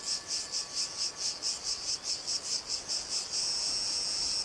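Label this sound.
cricket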